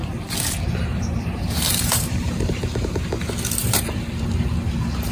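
Sulcata tortoise biting and tearing at a head of romaine lettuce: a few short, crisp crunches over a low, steady background rumble.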